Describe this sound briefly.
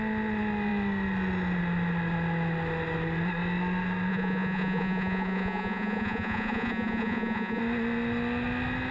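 Motorcycle engine heard from the rider's own bike at canyon riding speed, its revs dropping and climbing as it brakes into and drives out of the bends, with a steady rush of wind and road noise underneath.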